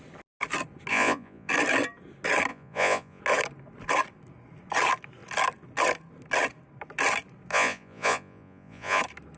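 A tool scraped in short, rhythmic strokes across a concrete strip footing, clearing loose dirt and debris off it: a harsh rasp about twice a second.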